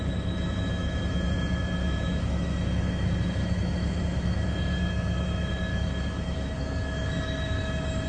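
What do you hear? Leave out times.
Helicopter in flight heard from inside the cabin: a steady, loud drone of rotor and turbine engine, a deep rumble with several steady whining tones above it.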